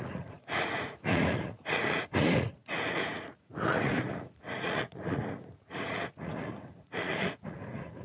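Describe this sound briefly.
A person panting hard close to the microphone: short, rapid breaths in and out, evenly repeated.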